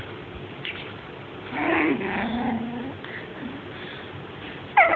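A dog vocalizing while attacking in rough play: a faint, low, wavering growl about two seconds in, then a few short, higher-pitched cries near the end.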